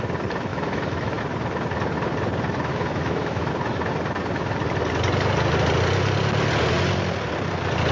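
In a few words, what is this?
airplane engine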